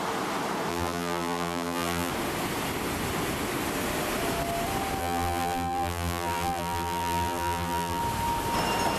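White-water river rushing below, a loud steady roar. A faint thin steady tone comes in about halfway through and steps up in pitch twice.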